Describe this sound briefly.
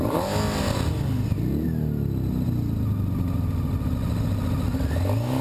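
Honda CBR sport motorcycle engine pulling away and accelerating. Its pitch climbs and drops back several times as it shifts up through the gears.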